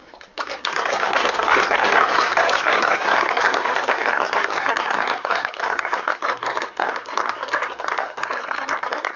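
Audience applauding: many people clapping, starting about a second in and thinning slightly toward the end.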